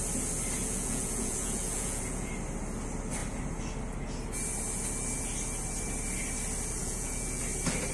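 Bus engine idling steadily, heard from inside the passenger cabin while the bus stands still. A high hiss stops about one and a half seconds in and comes back about four seconds in, and there is a single click near the end.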